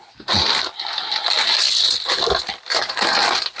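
Plastic mailer bag crinkling and rustling in irregular bursts as an item is packed into it.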